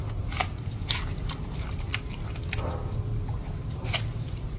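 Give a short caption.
Giant panda biting and chewing an apple: irregular crisp crunches and smacking, scattered through, over a steady low hum.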